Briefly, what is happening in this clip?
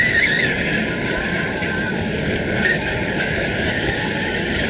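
Roller coaster ride on the Furius Baco hydraulic launch coaster: a loud, steady rush of wind and train noise that starts suddenly.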